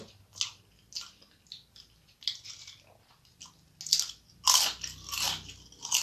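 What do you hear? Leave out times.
Close-miked eating sounds.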